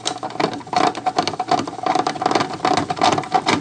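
Screwdriver driving a screw into a CD player's sheet-metal rear panel: a rapid, irregular clicking and scraping.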